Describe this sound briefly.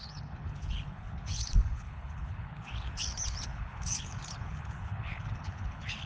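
European starlings calling repeatedly: many short, scratchy chirps and whistles. A steady low rumble runs underneath.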